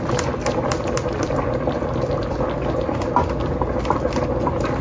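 Alfredo sauce of cream, cream cheese and parmesan bubbling in a skillet while a whisk stirs it: a steady fizz with many small pops and clicks, and one sharper tap about three seconds in.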